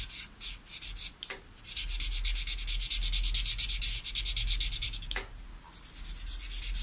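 Felt-tip marker rubbing on paper in rapid, even back-and-forth strokes, shading in a drawing, with brief pauses about half a second in and about five and a half seconds in.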